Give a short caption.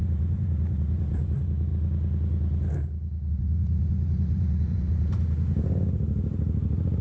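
Motorcycle engine heard from the rider's seat, running steadily at low revs.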